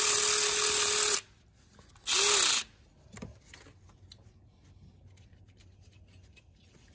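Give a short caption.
Snap-on cordless ratchet motor whirring with the trigger held, spinning in the air.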